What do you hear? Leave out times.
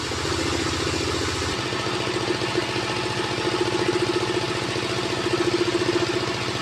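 Engine of a homemade sawmill bandsaw running steadily at idle while the log is positioned, with no cut underway.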